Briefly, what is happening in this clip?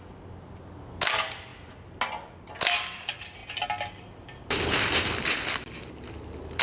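Umarex Steel Strike CO2 BB rifle firing bursts of rapid shots, with metallic pings and clangs of BBs striking the targets.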